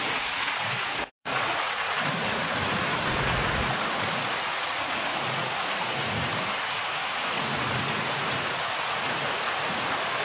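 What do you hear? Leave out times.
Steady rushing noise of falling water.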